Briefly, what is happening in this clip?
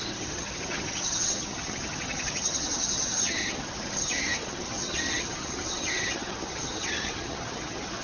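Insects calling.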